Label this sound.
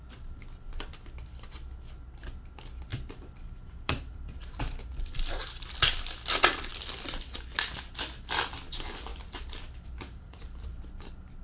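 card pack wrapper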